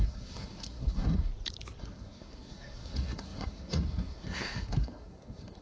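Water slapping and lapping against a small inflatable boat's hull, with an uneven low wind rumble on the microphone and a few light knocks. There are short splashy bursts about four and a half seconds in.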